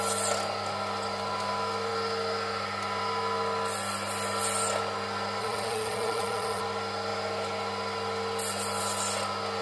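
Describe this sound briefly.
Small benchtop metal lathe running with a steady motor and gear hum while a cutting tool is fed into the spinning metal workpiece.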